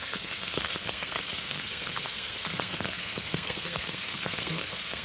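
Heavy rain falling steadily on forest leaves, a dense hiss with scattered sharper drop hits close by.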